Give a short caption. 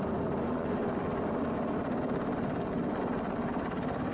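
Sikorsky UH-60A Black Hawk helicopter hovering close by, its main and tail rotors and twin turboshaft engines running loud and steady.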